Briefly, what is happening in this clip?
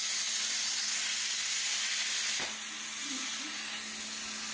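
A steady machine hum.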